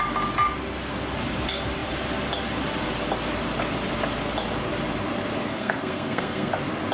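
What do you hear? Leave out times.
Diced tomatoes and onions sizzling in a steel wok, stirred with a wooden spoon that scrapes and taps lightly against the pan.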